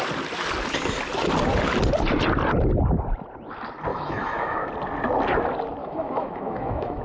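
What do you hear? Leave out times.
River water rushing and splashing around paddleboards running a riffle on the Main Salmon River.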